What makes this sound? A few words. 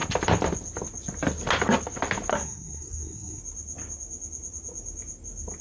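plastic bag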